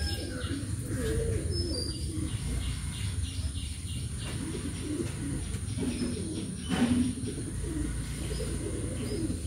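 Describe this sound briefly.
Domestic pigeons cooing over and over.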